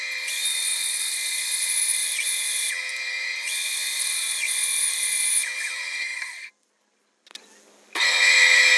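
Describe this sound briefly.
Small band saw running and cutting a curve through a thick wooden block, with a steady high whine.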